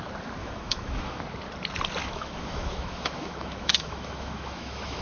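Shallow river water running over rocks, with a few short sharp clicks and knocks over it.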